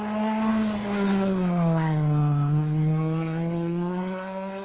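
Rally car engine at high revs as the car approaches and passes close by. Its pitch falls about halfway through, then climbs again as it pulls away.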